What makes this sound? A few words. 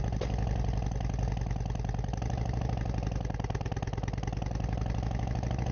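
motorcycle engine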